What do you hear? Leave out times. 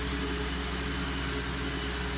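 Ursus 1014 tractor's diesel engine running steadily under load while pulling a cultivator, heard from inside the cab, with a steady whine alongside the engine note.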